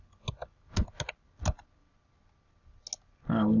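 Keystrokes on a computer keyboard: a quick run of about six separate key clicks in the first two seconds, then one more click just after three seconds in.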